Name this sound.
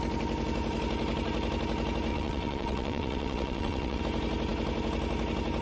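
boat engine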